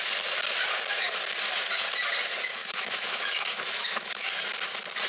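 Container freight train passing, its wagon wheels clattering over the rails in a steady, dense rattle of small metallic clicks.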